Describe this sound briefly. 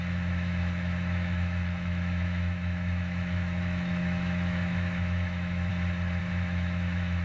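Boat motor running steadily while the boat travels: a constant low drone with a few steady higher tones and a hiss over it.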